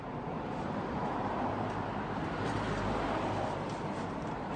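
A car passing by: engine and tyre noise that grows louder to a peak about three seconds in, then starts to fade.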